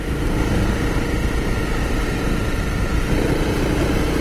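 Motorcycle engine running steadily while riding along a dirt road, with wind noise.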